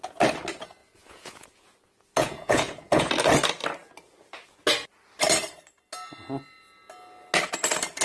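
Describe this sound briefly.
Metal parts of a small Einhell mitre saw's blade arbor clinking and knocking as the bolt, flange washer and blade are worked off the arbor.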